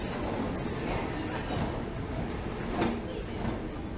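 Steady low rumble of a London Underground station with indistinct voices, and a single sharp knock about three seconds in.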